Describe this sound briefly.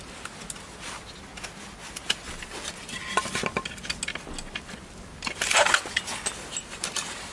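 Hatchet chopping and splitting small sticks of kindling on a wooden chopping block.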